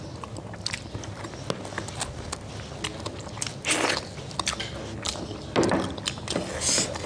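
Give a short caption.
Chewing and biting while eating chicken.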